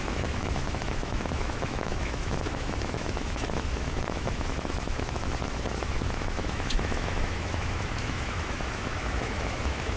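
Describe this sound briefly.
Rain falling on an umbrella held close overhead: a steady hiss dotted with the ticks of single drops, over a low rumble.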